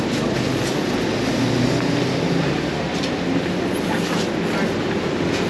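Steady background din of a covered street market, with a low, even droning hum underneath.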